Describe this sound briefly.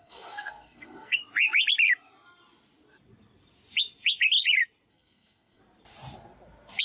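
Red-whiskered bulbul singing.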